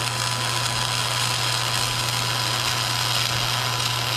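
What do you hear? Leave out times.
Flux-cored arc welding of stainless steel with 308L flux-cored wire, fed from a Miller XMT 304 through a suitcase wire feeder. The arc runs as one long, continuous bead: a steady hiss over a low hum.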